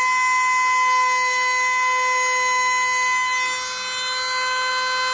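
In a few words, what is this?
motor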